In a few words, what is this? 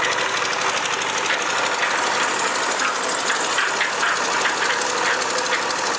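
diesel engine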